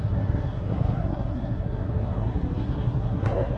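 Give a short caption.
Motorcycle engines idling with a steady, fast low rumble.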